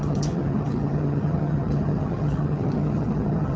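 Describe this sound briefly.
Steady low hum and hiss, with faint small clicks and ticks scattered through.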